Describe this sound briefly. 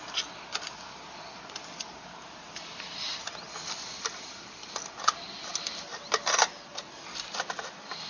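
Irregular light clicks, taps and knocks of small plastic and diecast parts being handled: miniature trash carts set down and tipped at the hopper of a 1/34-scale diecast rear-loader garbage truck, and the truck's tailgate worked by hand.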